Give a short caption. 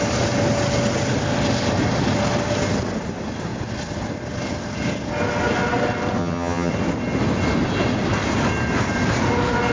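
Norfolk Southern freight train passing close by.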